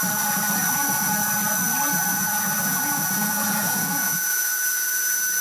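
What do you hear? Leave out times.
A 1 hp electric drill driving a homemade wood lathe, running with a steady high whine.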